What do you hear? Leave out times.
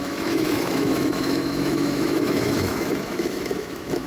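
Landxcape LX790 robotic lawn mower running, its electric motors giving a steady whine that wavers slightly in pitch, with crackling and rustling as it cuts through tall grass and weeds.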